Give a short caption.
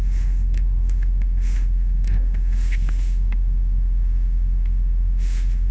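Electric seat-adjustment motors of a Mercedes-Benz S-Class (W221) whirring in short runs as the door-mounted seat switches are pressed, with switch clicks between them. A steady low cabin rumble runs underneath.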